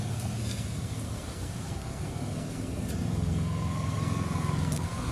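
Strong wind buffeting the microphone outdoors, a heavy fluctuating low rumble, with a few faint clicks.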